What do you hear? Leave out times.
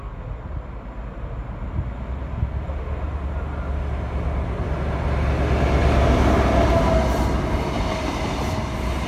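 InterCity 125 high-speed train, a diesel set with Class 43 power cars, passing on the platform line with wheels clattering over the rails.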